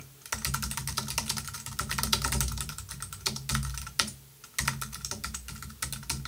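Typing on a computer keyboard: quick runs of key clicks starting under half a second in, with a brief pause a little past halfway.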